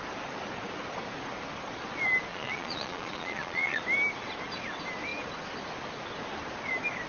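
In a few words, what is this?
bird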